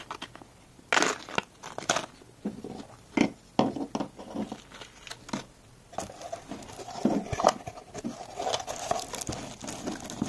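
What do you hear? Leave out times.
Packaging being handled and unwrapped: crinkling and rustling with scattered sharp clicks and knocks of small parts.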